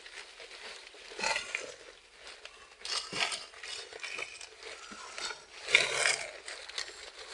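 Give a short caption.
Goats eating freshly cut green grass: irregular rustling, tearing and crunching as they pull mouthfuls of stalks from the pile.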